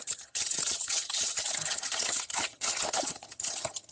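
Foil wrapper of a Pokémon booster pack crinkling and tearing as it is pulled open by hand: a dense run of crackles that stops just before the end.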